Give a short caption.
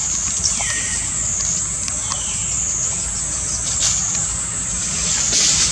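Steady high-pitched drone of forest insects.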